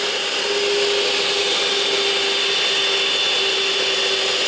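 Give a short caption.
Paula Deen Family Collection electric stand mixer running steadily at one speed, its beaters churning mashed sweet potatoes with added sticks of butter for pie filling. A constant motor hum with one steady tone under it.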